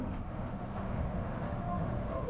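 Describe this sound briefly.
Fukuoka City Subway Nanakuma Line train, a linear-motor metro car, slowing to a stop as it pulls into a station, heard inside the cab.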